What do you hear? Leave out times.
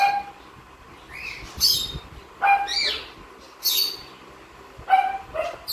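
Cockatiel giving a series of short chirping calls, about eight of them at irregular intervals, some in quick pairs.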